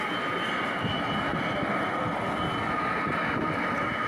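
Jet airliner engine sound played from loudspeakers for a scale-model KLM Boeing 747 taxiing: a steady whine over an even rushing noise.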